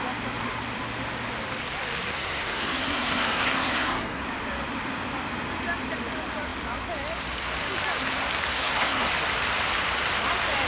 Skwer 1 Dywizji Pancernej WP, Warszawa, Pologne - Multimedialne Park Fontann (b)
Multimedialne Park Fontann (b), Warszawa